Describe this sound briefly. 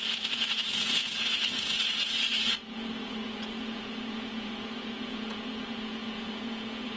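Stick-welding arc of a 6011 electrode on steel plate, run on DC from an AHP Alphatig 200X inverter welder: a steady, loud crackling hiss as the rod burns smoothly.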